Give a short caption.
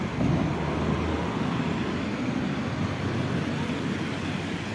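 City street traffic on a wet road.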